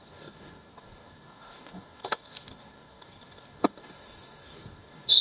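A bird gives two short, sharp, high calls about half a second apart near the end. Two fainter clicks come earlier, over a quiet background.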